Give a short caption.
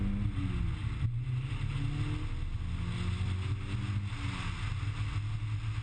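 Drift car's engine running hard under throttle, its pitch rising and falling again and again as the driver revs through the run.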